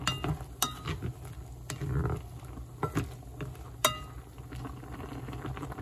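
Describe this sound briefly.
A pot of water at a rolling boil with mushrooms in it, bubbling steadily.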